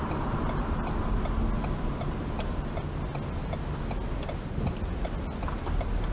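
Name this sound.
turn signal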